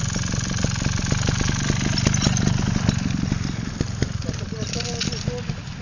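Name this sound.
motorcycle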